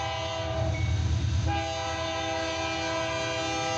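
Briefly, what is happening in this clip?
Freight train rolling past with a steady rumble of cars on the rails. A locomotive air horn sounds several blasts over it: a long one, a short one.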